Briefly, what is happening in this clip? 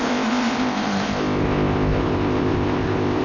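Honda Win 100 single-cylinder four-stroke engine at full throttle.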